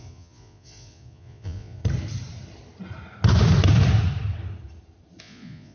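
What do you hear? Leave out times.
Aikido breakfalls: bodies hitting and slapping the mats in about eight sudden thuds, coming in clusters, each trailing off in the echo of a large sports hall.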